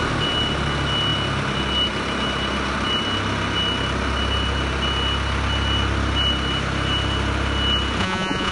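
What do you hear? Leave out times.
Small crane truck's reversing alarm beeping as it manoeuvres.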